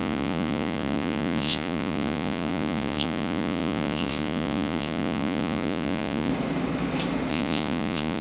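Steady low hum of room noise, with a handful of faint, sharp metallic ticks as an iced-out dog tag pendant is turned over in the fingers, its bail clicking against the tag; the ticks come singly and in pairs through the middle, with a quick cluster of four near the end.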